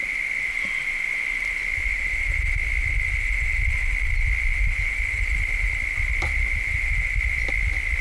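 Wind buffeting the microphone in low, uneven gusts, with a steady high-pitched whine held underneath and a couple of faint ticks.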